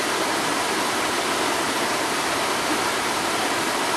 觀音瀑布, 埔里鎮蜈蚣里, Taiwan - There are waterfalls in the distance
waterfall, There are waterfalls in the distance
Zoom H2n MS+ XY